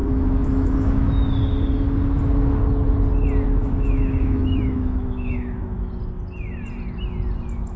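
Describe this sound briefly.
Car driving.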